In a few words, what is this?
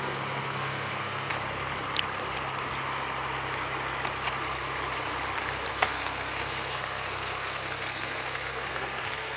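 creek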